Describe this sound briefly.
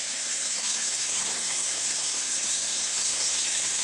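Battered fish strips deep-frying in hot oil: a steady crackling sizzle that grows steadily louder.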